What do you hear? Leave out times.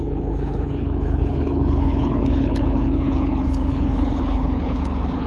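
A passing engine.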